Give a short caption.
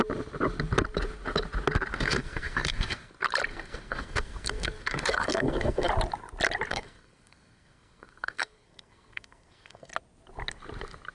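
River water sloshing and splashing against a camera held at the surface of a fast-flowing waterfall pool, in rough, choppy bursts.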